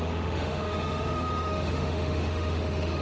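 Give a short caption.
SNCF CC 72100-class diesel locomotive with its Pielstick engine working hard, pulling a Corail Intercités train away from the platform.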